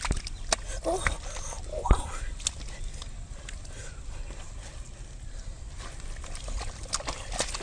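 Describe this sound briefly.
Wet mud and muddy water splashing and squelching in shallow water as a heap of mud is dumped from a sack and worked over by hand, with irregular splats and trickling throughout.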